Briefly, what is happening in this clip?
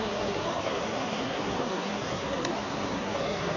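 River rapids rushing over rocks.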